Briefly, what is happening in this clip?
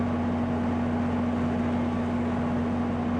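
EMD GP40PH-2B diesel locomotive coming to a stop.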